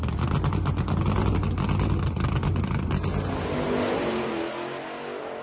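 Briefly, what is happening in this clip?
Pro Nitrous drag car's nitrous-fed big-block V8 by Pat Musi Racing Engines at full revs through a burnout and the launch, with a dense crackle.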